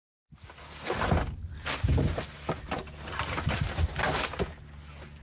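Rummaging through dumpster trash with a reacher-grabber tool: cardboard, plastic bags and packages rustling and crinkling, with repeated sharp knocks and clatters, over a steady low hum. It starts after a brief dead silence near the start.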